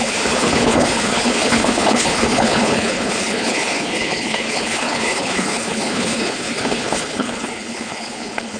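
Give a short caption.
Mountain bike riding along a dirt singletrack trail: a steady rush of tyre and wind noise with frequent small knocks and rattles from the bike.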